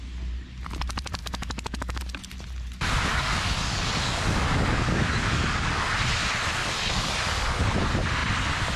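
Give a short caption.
Skis sliding and scraping over snow, with wind buffeting the body-worn camera's microphone. After a quieter start.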